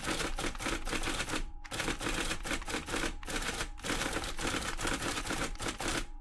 Typing sounds from my IBM Electric Typewriter Model 85 (the 65 and 95 will sound the same, typing mechanism and keyboard are identical between machines) with the typewriter turned on, first 4 snaps are my snapping my fingers followed by flipping both power switches and beginning typing. There are also sounds of the typing element and carriage moving in this recording as well.